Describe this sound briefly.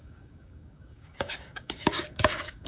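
Quick sharp taps and clicks of plain yogurt being scooped out of a plastic tub onto spiced chicken strips in a plastic bowl. The taps come in two runs.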